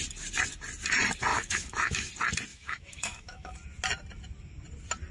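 Short, repeated high animal cries for about the first half, then a few sharp clicks and knocks of kitchen utensils.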